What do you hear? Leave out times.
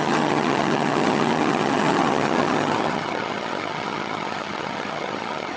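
Ocean surf breaking and washing up a sandy beach in a steady rush.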